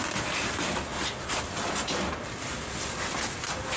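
Padded, foil-lined wing bag rustling and scraping against a wooden crate and foam packing as it is pulled out, a string of brief irregular scuffs and rustles that grow louder near the end.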